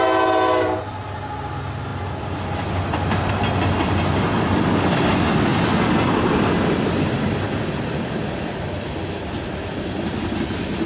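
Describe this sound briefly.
CSX diesel freight locomotive horn.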